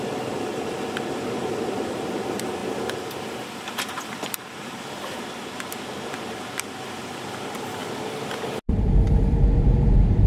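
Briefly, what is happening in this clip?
A car running, heard from inside its cabin, with faint scattered ticks.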